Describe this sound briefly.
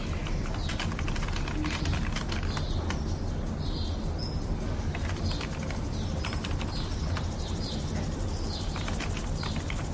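Computer keyboard typing, a continuous patter of key clicks, with birds chirping in short repeated calls over a steady low hum.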